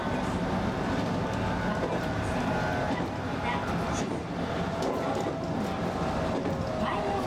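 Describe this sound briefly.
Steady running hum of a stationary electric train, with scattered clicks and indistinct voices.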